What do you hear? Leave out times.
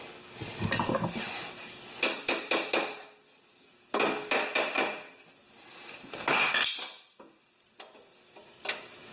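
Sharp metallic clinks and rattles of locking pliers against the steel axle parts of a Honda mower as they are worked into place. They come in short clusters of quick clicks with quiet gaps between.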